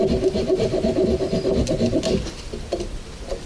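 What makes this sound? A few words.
tree creak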